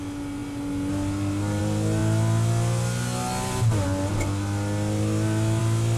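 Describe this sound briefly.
Naturally aspirated flat-six engine of a Porsche Cayman 981 race car, heard from inside the cabin, pulling hard and rising in pitch through the gears.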